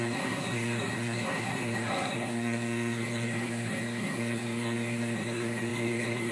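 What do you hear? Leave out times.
Self-contained ice machine running in its harvest cycle.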